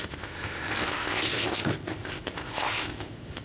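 Crinkling and rustling of an LP jacket's shrink-wrap and paper sleeve as a vinyl record is slid out and handled, with a few small clicks between the rustles.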